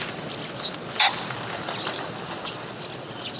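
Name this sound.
birds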